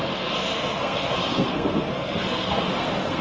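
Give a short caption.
Turbofan engines of a Mandarin Airlines Embraer E190 jet running as the airliner rolls along the runway.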